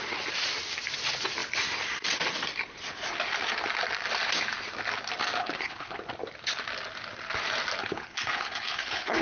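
Close-miked mouth sounds: chewing a last mouthful, and sipping a soft drink through a straw, with several sharp clicks and smacks scattered through.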